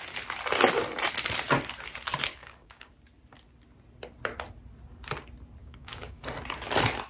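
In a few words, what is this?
plastic packaging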